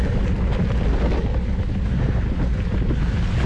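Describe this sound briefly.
Heavy wind buffeting on the microphone of a mountain bike ridden at race speed, with a steady rumble of tyres on the trail and scattered clicks and rattles from the bike over rough ground.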